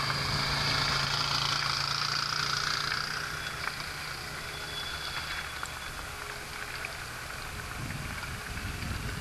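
Mountain bike tyres rolling over wood chips and then gravel, a steady crunching hiss with light scattered clicks and rattles from the bike; loudest about one to two seconds in.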